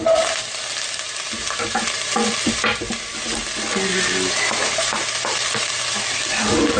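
Diced onions dropping into hot oil in an enamelled Dutch oven and sizzling steadily, with occasional sharp clicks and scrapes as they are moved around in the pot.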